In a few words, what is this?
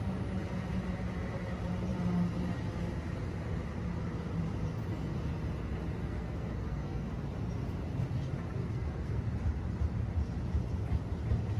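train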